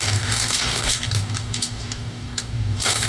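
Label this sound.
plastic packaging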